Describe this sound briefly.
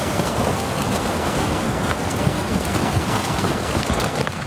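Flash flood debris flow: muddy floodwater pushing a mat of driftwood and branches along, making a steady rushing noise.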